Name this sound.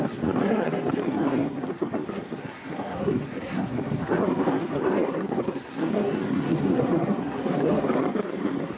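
wind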